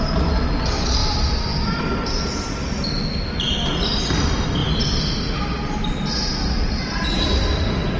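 Basketball shoes squeaking on a sports-hall floor during play: many short, high squeaks, several a second, with the ball bouncing, over a steady low rumble.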